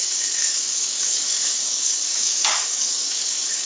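Fish pieces searing in a hot pan on a gas burner, giving a steady sizzle.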